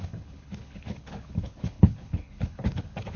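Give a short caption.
Live shrimp being shaken out of a collapsible net trap into a plastic bucket. A run of irregular clicks and taps as the shrimp flick against the bucket and the trap rattles.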